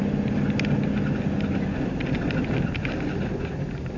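Inside a car's cabin while driving slowly on a gravel road: a steady low engine hum and tyre rumble, with faint scattered ticks. The engine note eases off about halfway through.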